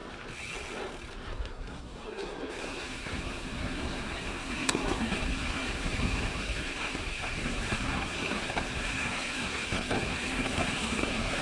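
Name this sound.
bicycle freehub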